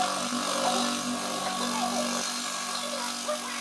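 Porter-Cable scroll saw running with a steady hum, its blade cutting through a thin board.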